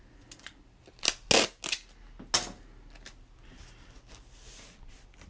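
Cardboard shipping box and its packing tape being handled: about four sharp knocks and crackles between one and three seconds in, then a softer rustle.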